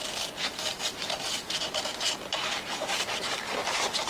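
Foam lining being peeled and pulled away from the hard plastic head shell of a 1992 Playskool Teddy Ruxpin: irregular scratchy rubbing and crackling, with one sharper click a little past halfway.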